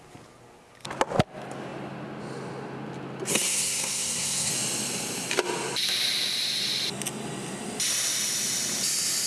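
TIG welding arc hissing as a steel pipe nipple is tacked to a flat-bar paddle, starting about three and a half seconds in and changing in level every second or two. A couple of sharp knocks come about a second in, before the arc starts.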